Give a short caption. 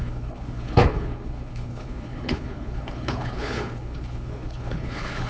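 Food being stirred and folded in a pot with a silicone spatula: soft scraping with a few light knocks against the pot, over a steady low hum.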